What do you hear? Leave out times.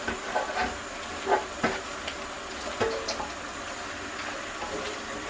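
Kitchen tap running into a sink while dishes are washed by hand.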